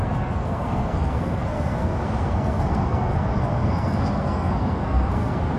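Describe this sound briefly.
Wind buffeting the microphone on an open shore.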